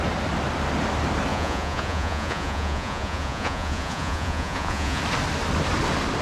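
Small waves washing over a rocky shoreline, with wind rumbling on the microphone. Faint footsteps tick along a sandy path about every half second to second.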